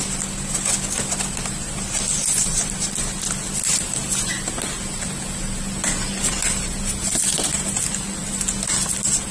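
Small irregular clicks and ticks of fingers handling a laptop's battery cable connector as it is pushed back into its motherboard socket, over a steady low hum.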